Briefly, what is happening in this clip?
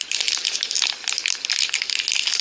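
A crinkly plastic blind bag being squeezed and pulled open in the fingers: a steady stream of crinkling and crackling dotted with small clicks, with a few brief lulls.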